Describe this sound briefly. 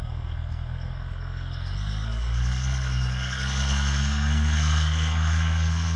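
Comp safari off-road vehicle's engine revving hard, climbing in pitch and held at high revs.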